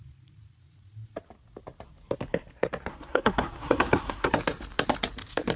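Pencil scratching quickly across paper in rapid sketching strokes, starting about a second in and turning into a dense, busy scratching.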